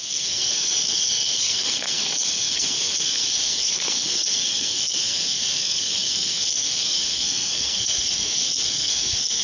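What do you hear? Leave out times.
Steady high-pitched insect trilling, with short high chips scattered through it.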